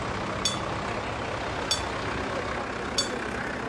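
Ferguson TE20 tractor engine running steadily while pulling a Ferguson bell-dropper potato planter, with the dropper's wheel-driven bell giving a short metallic ping three times, about every 1.3 seconds. Each ring signals the men on the planter to drop a seed potato down the tube.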